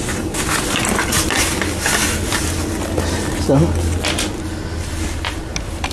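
Ape Case ACPRO1700 sling camera backpack being handled: its plastic buckles and nylon straps give a few scattered sharp clicks and knocks.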